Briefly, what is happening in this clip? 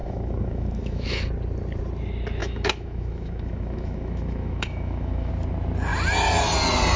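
Clicks and knocks of a DeWalt 18V battery pack being handled and latched onto a cordless nailer.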